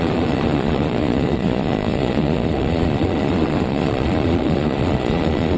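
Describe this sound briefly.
A nano trike powered hang glider's JPX 320 engine and pusher propeller running steadily in cruise flight, an even drone with a dense rush of wind over the wing-mounted camera.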